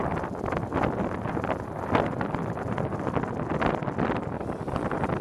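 Wind buffeting a camera microphone on a moving bicycle: a steady rush with irregular gusts.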